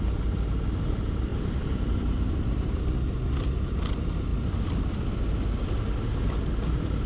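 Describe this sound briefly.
Motorcycle riding on the road: a steady rumble of wind and road noise over the bike's engine.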